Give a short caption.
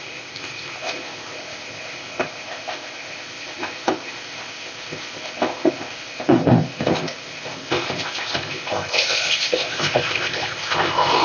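Kitchen tap running into a stainless-steel sink during washing-up: water splashing into a metal pot and over pans, with scattered knocks and clatters of cookware against the sink.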